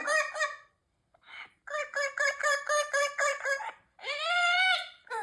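Amazon parrot calling in rapid runs of short pulsed notes. After a pause comes a longer run of fast notes, then one long call that rises and falls, and a short falling note near the end.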